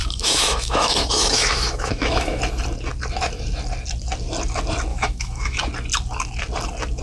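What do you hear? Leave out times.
Close-miked chewing of grilled mackerel, wet and smacking, with many short clicks.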